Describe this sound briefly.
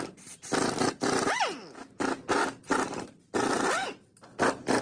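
A rapid, irregular series of short, harsh noise bursts, well over a dozen, from hand work on the rusty cast housing and shaft flange of an old parallel-shaft speed reducer gearbox.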